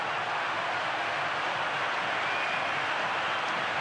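Football stadium crowd cheering in a steady roar after a home goal.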